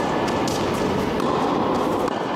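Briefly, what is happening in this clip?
Tennis rally in a large indoor hall: repeated sharp pops of the ball struck by rackets and bouncing on the court, at irregular intervals over steady background noise.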